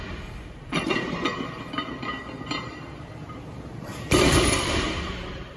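Iron weight plates on a loaded barbell clanking: a loud clang about three and a half seconds in that rings out and fades, with a smaller clatter of clinks about half a second in.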